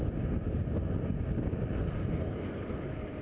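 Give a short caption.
Wind buffeting the microphone of a camera on a mountain bike ridden at speed, with the hum of the tyres on the road.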